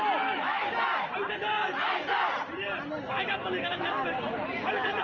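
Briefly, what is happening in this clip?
A large crowd of students shouting slogans together, many voices overlapping loudly and continuously.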